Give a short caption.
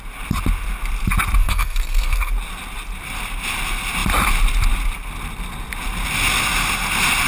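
A downhill mountain bike rides fast over a dirt trail, heard from a camera mounted on the rider. Steady wind rush and tyre noise run underneath, with the bike clattering and several sharp knocks as it hits bumps.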